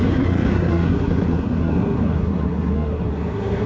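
Engines of street traffic running close by, a minibus and a three-wheeled mototaxi among them, making a steady low drone.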